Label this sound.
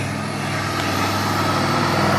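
truck engine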